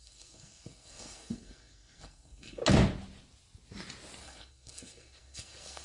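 A car door shutting once with a loud thunk about three seconds in, amid quieter rustling and handling noises.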